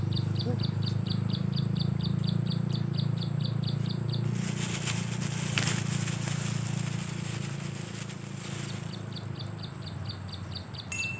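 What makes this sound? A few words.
insects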